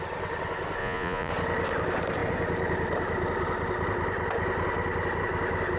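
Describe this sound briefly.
Honda Africa Twin CRF1000L's parallel-twin engine running steadily at low revs as the bike rolls along a dirt track, with a few sharp ticks.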